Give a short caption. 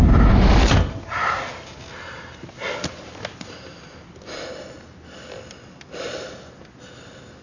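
A low rumbling drone swells louder.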